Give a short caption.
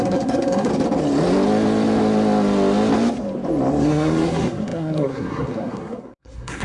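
Racing car engine at high revs.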